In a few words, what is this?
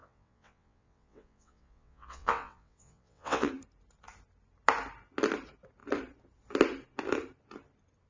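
chewing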